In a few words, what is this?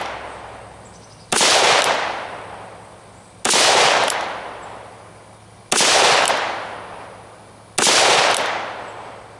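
revolver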